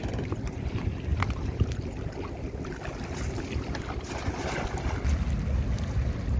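Steady low wind noise on the microphone, with a few short clicks about one and a half seconds in.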